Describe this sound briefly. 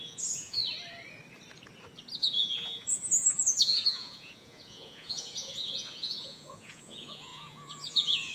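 A large flock of birds calling, with many overlapping chirps and twitters.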